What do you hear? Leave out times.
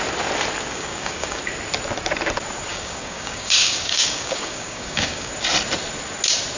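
Steady high-pitched drone of forest insects.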